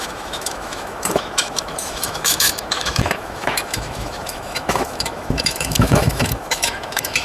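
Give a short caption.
Steel spanners, nuts and studs clinking and tapping against one another and against an aluminium single-cylinder engine block as studs are threaded in and the nuts wound on and tightened. Irregular sharp metallic clicks.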